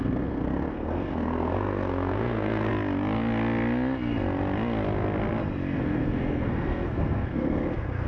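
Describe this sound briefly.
Honda CRF250L's single-cylinder four-stroke engine running while the bike is ridden, its revs repeatedly rising and falling with the throttle, heard from the rider's helmet.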